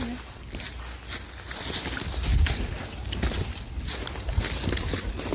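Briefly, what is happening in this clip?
Footsteps crunching through dry leaf litter and undergrowth, with brush rustling as people walk single file, and irregular low thumps.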